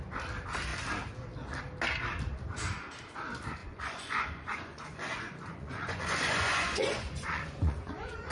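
American bully dogs whimpering, yipping and barking, with a few sharp knocks about one and a half seconds in and near the end.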